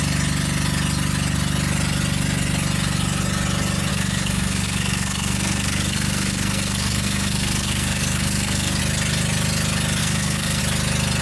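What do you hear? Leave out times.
Motorised outrigger boat (bangka) engine running steadily under way, a loud, even drone.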